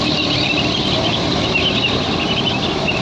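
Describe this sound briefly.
A large flock of ducklings peeping.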